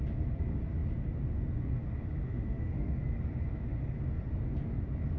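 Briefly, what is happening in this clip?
Electric passenger train running at speed, heard from inside the carriage: a steady low rumble of wheels on rail, with a faint steady high tone.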